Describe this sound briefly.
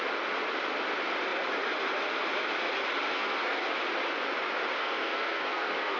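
Heavy rain pouring steadily onto a flooded street, an even hiss with no break.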